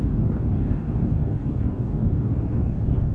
Soundscapes > Indoors
Airplane rolling and take off from the passenger seat
The sound of the airplane rolling and taking off. You can also hear the sound of the airplane retracting the wheels at #0:37 and the flaps at #1:48 Recorded with Tascam Portacapture X6